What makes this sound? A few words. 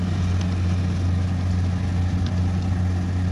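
combine harvester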